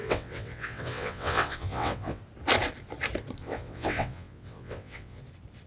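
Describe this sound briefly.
Stacks of vintage paper ephemera and card being rifled through by hand in a box: dry paper rustling and crinkling in irregular strokes.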